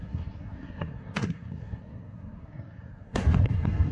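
Fireworks exploding: one sharp bang about one and a half seconds in, then a much louder blast about three seconds in, followed by a rapid string of further reports.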